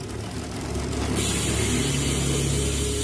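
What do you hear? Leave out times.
Bicycle rear freehub ratchet clicking in a fast buzz as the wheel spins on a work stand, with the chain running through a Shimano SLX rear derailleur.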